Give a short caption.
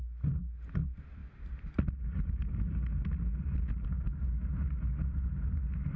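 Skis running over packed snow, heard as a steady low rumble and hiss with wind buffeting, picked up through a camera mounted on the ski boot.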